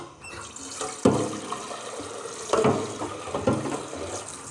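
Water running and splashing in an aluminium cooking pot held at a sink as it is rinsed. Four sudden louder hits break in as the pot is moved.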